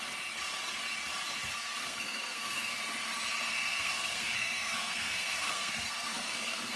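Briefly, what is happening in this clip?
Eibenstock handheld paddle mixer running steadily with a constant motor whine, its paddle churning a thick cement overlay mix in a plastic bucket.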